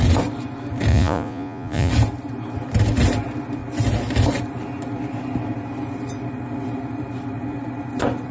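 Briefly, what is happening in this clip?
Kitchen knife chopping an onion on a cutting board.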